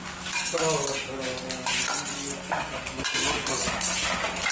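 Boiled potato cubes and eggs being stirred in a stainless steel mixing bowl, with repeated scrapes and clinks against the metal.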